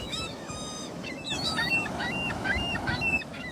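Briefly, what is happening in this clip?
Gulls calling.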